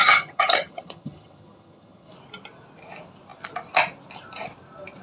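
Metal screw lid twisted onto a glass jar of olives: two short scraping turns in the first second, then small handling ticks and one sharp click about four seconds in.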